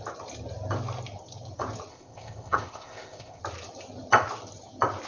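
A hand squeezing and mixing curd with sliced onions and green chilli in a ceramic bowl to make curd sambal: faint wet squelching, with a few light clicks.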